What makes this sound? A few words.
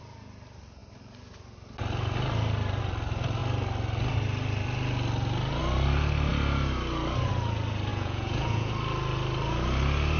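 motorcycle engine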